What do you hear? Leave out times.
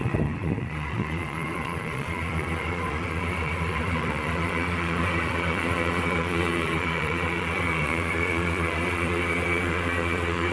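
LiuGong 848H wheel loader's diesel engine running under load as it pushes iron ore, a steady low drone with a thin whine on top.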